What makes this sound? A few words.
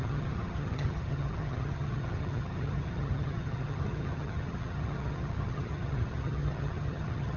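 background hum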